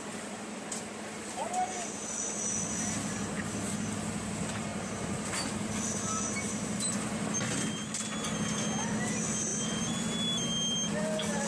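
A steady machine hum with a rushing hiss, growing a little louder, with short high whistling tones now and then and a sharp click about two-thirds of the way through.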